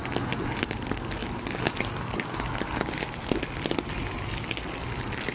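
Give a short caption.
Rain falling on an open umbrella overhead: a dense, irregular ticking of drops hitting the canopy over a steady low rumble.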